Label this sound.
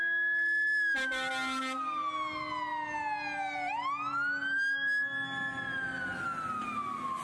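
siren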